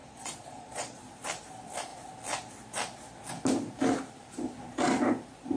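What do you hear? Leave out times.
Scissors snipping through layers of fabric.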